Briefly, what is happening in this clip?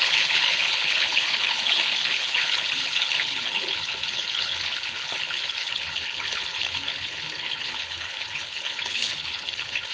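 A whole marinated stuffed chicken sizzling loudly as it goes into hot coconut oil in a pan, the sizzle slowly dying down as it fries.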